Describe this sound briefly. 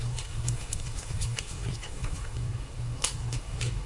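Scattered small clicks and taps of a screwdriver working screws and small metal parts out of a Penn Spinfisher VI 7500 spinning reel.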